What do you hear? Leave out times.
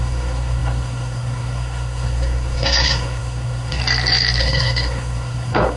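A steady low electrical hum.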